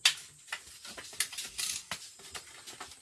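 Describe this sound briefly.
Rice being washed by hand in a pot of water: irregular sloshing, splashing and dripping as fingers stir and rub the grains.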